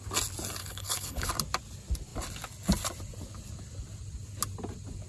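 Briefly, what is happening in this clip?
Knocks, thumps and rustling of children clambering into the back seat of a pickup truck's extended cab, over a low steady hum.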